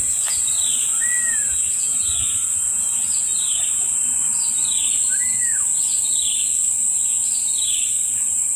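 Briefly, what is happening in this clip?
Natural hillside ambience: a steady high-pitched insect drone.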